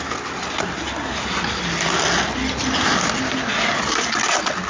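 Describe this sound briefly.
Skateboard wheels rolling on a concrete skatepark.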